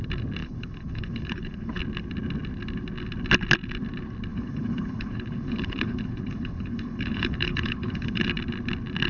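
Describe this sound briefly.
Bicycle rolling over brick and paved surfaces.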